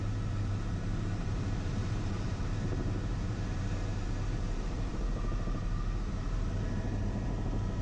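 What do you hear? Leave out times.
Helicopter cabin noise in flight: the rotor and engine drone loud and steady, with strong low tones.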